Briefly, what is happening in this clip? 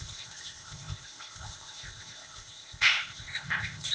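Chicken gravy simmering in a steel pan, with soft, irregular bubbling and a faint sizzle.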